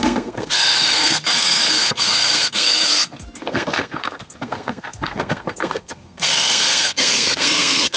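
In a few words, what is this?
drill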